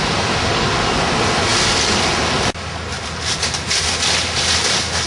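Steady wind noise on an outdoor camera microphone, cutting off abruptly about two and a half seconds in. After that, quieter scattered rustling and scuffing of dry leaves as a person moves on all fours over the ground.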